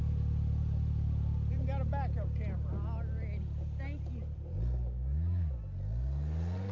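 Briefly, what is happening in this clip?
Polaris Slingshot three-wheeler's four-cylinder engine running at low speed.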